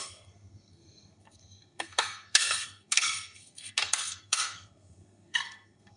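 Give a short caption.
Small kitchen knife scraping into a baked potato and clinking against a ceramic plate.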